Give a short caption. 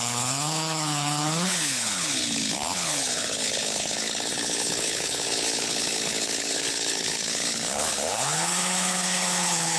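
Stihl chainsaw bucking logs. The engine revs high and drops back to idle several times, and in two long stretches the chain is in the wood, its tone blurring into a rough rasp of cutting.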